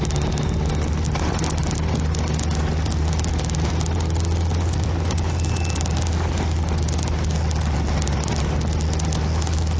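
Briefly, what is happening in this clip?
Motorcycle engine running under way, a steady drone over a constant hiss of wind. The engine note climbs slightly.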